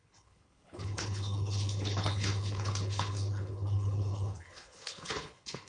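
A kitten's claws scratching and scrabbling against the sides of a plastic basin as it spins after its tail, in quick irregular scrapes and taps that stop shortly before the end. A steady low hum starts about half a second in and stops about halfway through.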